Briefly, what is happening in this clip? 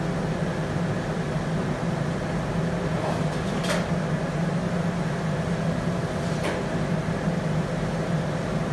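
Steady mechanical hum with a low drone and a few steady tones above it, unchanging throughout, with a few faint clicks.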